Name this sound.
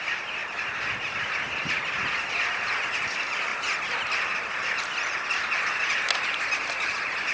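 bird flock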